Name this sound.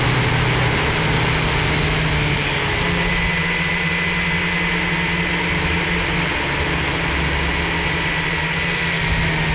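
quadcopter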